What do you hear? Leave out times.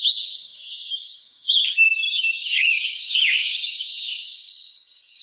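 Small birds chirping and singing: many short, high, quick notes and falling whistles over a faint steady high hiss.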